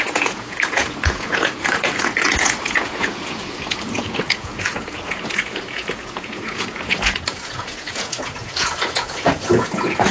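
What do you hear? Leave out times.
Several cats crunching dry kibble.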